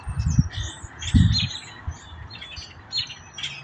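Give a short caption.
Many birds chirping and calling over one another without a break.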